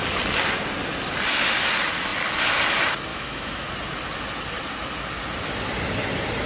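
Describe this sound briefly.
Food sizzling over an open fire.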